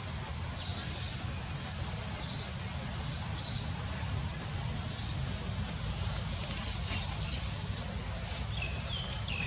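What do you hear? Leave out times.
Woodland ambience: a steady high insect drone over a low rumble.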